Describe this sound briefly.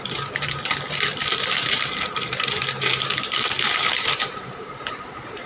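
Crinkling and crackling of a plastic ramen seasoning sachet as it is handled, torn open and shaken out over the pan.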